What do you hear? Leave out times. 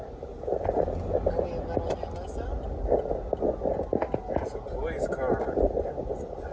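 Road and engine noise inside a moving car's cabin.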